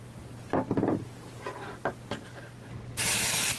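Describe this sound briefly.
Aerosol spray can hissing.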